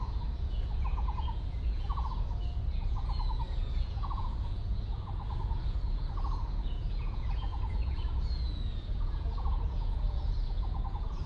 嘉義市孔廟, Chiayi City - Birds sound
in the Park, birds sound